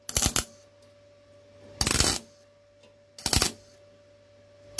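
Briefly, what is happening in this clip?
MIG welder laying short tack welds on sheet steel, a brief crackling burst each time.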